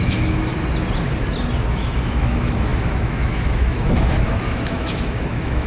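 Steady city street noise: a low traffic rumble with a few faint clicks.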